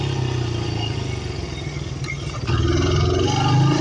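Dirt bike engine running at low throttle, then opened up about two-thirds of the way in, revving harder in two surges as the bike accelerates.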